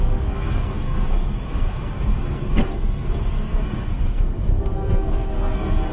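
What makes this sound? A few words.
train horn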